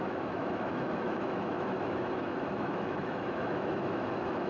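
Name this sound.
car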